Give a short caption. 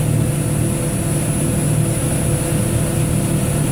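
A vaporetto's diesel engine running steadily under way, with several held tones over a deep hum.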